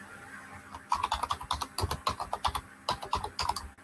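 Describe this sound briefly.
Typing on a computer keyboard.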